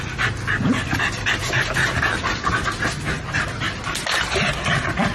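Dog panting in quick, uneven breaths.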